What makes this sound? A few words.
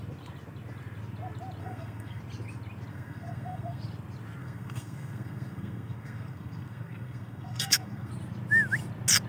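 bird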